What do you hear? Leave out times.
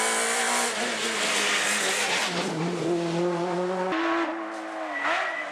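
Rally cars driven hard through tight tarmac bends, one after another: engines revving high, dropping at each gear change or lift, and pulling up again.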